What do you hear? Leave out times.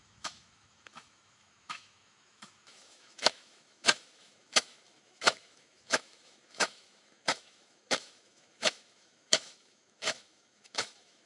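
Steady, rhythmic chopping.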